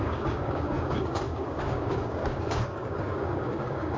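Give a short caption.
Narrow-gauge heritage electric tram running along its track: a steady rumble of wheels on rail with repeated clicks.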